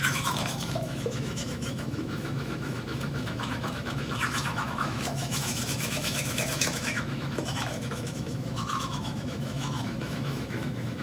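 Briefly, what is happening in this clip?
Toothbrush scrubbing teeth, an uneven rasping that goes on and off over a steady low hum.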